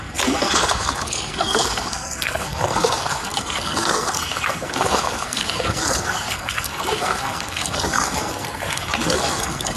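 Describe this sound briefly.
Kayak paddle strokes in calm canal water: the blades dip, splash and drip in a steady run of strokes.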